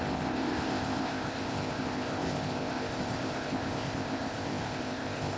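Goodman GHP15M 5-ton two-stage packaged heat pump running on its low speed: a steady low hum with an even rush of fan air over it.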